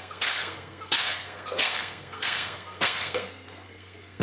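Steam iron held on a pine board, letting out short hissing bursts of steam about every two-thirds of a second, five in a row, to lift a dent out of the wood. A single thud follows near the end.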